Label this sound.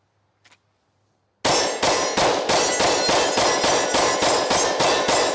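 pistol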